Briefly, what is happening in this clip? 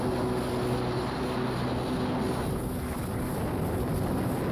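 1993 Kawasaki 650SX jet ski's two-stroke twin engine running at a steady pitch, under a loud rush of wind and water noise.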